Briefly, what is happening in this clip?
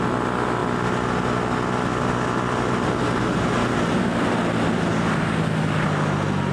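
Yamaha YZF-R125's single-cylinder four-stroke engine, fitted with a Devil aftermarket exhaust, running at a steady cruising pitch while the bike is ridden.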